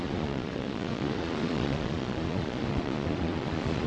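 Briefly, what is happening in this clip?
Surf washing onto the beach, mixed with wind buffeting the microphone.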